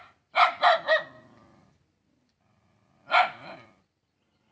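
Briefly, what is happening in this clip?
A dog barking repeatedly at a person, a warning at someone it treats as an intruder.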